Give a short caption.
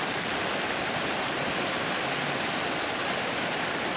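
Creek water rushing steadily, a full, even noise of running water.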